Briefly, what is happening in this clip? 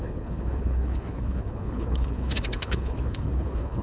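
Spinning fishing reel being handled close up.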